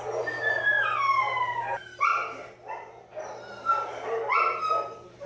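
A dog whining and yelping: drawn-out whines that slide down in pitch, with sharper yelps about two and four seconds in.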